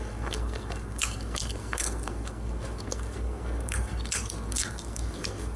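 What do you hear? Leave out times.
A person chewing a mouthful of fried shrimp burger close to the microphone, with irregular sharp crunchy clicks and smacks, a few of them louder.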